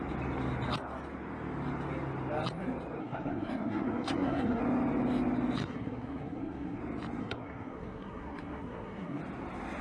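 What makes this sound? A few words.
screwdriver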